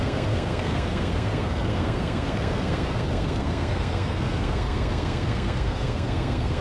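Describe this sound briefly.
Luscombe light aircraft in flight: a steady drone of engine and propeller mixed with wind rushing over the wing-mounted camera, heaviest in the low end and unchanging throughout.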